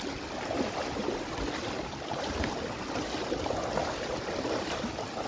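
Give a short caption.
Heavy rain falling with floodwater running and splashing: a steady rush of water full of small spatters.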